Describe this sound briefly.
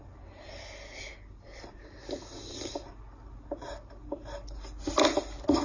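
A drawing tool scratching on paper in short, irregular strokes.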